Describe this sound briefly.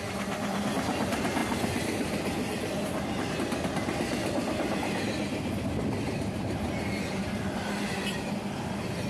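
Double-stack intermodal well cars loaded with containers rolling past close by: a steady rumble of steel wheels on the rails, with continuous clickety-clack.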